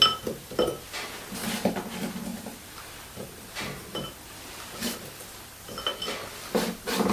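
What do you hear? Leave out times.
Crisp no-bake oat and Nutella clusters being picked up by hand and dropped into a ceramic bowl: irregular light knocks and clinks against the bowl.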